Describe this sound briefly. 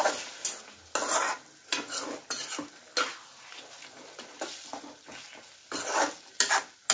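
Perforated metal spatula stirring a wet tomato-onion masala in an aluminium kadai.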